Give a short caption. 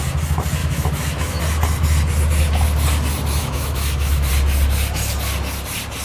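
Abrasive polishing paper rubbed by hand over a carved stone sculpture in quick, even strokes, under a low steady hum. This is the finishing stage of polishing, which goes on until the surface turns smooth.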